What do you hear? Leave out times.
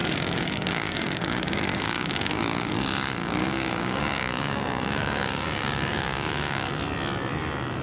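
Several sport quad (ATV) engines running and revving at once, their pitch rising and falling.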